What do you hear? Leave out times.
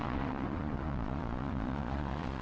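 Road traffic: a steady hum of cars.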